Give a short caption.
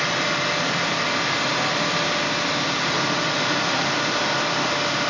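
Pallet mill machinery running steadily, a continuous drone with several steady whining tones.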